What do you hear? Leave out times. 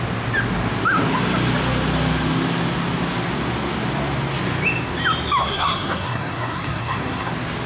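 Very young Maltese–Shih Tzu puppies giving short, high squeaks and whimpers: a few scattered squeaks.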